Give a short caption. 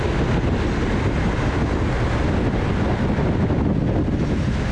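Motorcycle riding at road speed: steady wind rush on the microphone mixed with engine and road noise, with the engine note rising faintly a few times.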